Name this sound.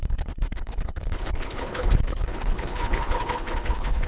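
diesel locomotive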